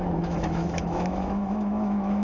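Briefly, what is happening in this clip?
Peugeot 205 Rallye's four-cylinder engine running hard at high revs, heard from inside the rally car's cabin. The pitch holds fairly steady with small rises and falls and several brief dips, and occasional sharp clicks are heard.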